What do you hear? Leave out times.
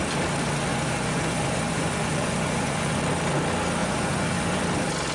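Brand-new Predator 212cc (6.5 hp) single-cylinder engine, electric-started cold on choke.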